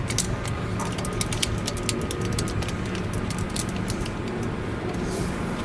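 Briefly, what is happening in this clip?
Light metallic clicks, taps and rattles of a spanner working a bicycle seatpost's saddle clamp as the saddle is fitted and tightened, with a few dull knocks among them.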